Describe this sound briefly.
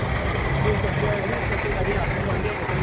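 Heavy diesel trucks idling with a steady low rumble.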